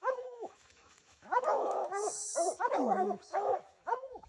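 Bear hounds barking and bawling, several dogs at once. Their short, repeated calls pile up over one another through the middle, then come singly again near the end.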